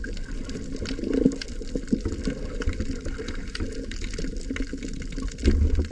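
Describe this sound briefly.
Muffled underwater sound picked up by a submerged camera: a continuous low wash of water moving around the housing, with faint scattered ticks.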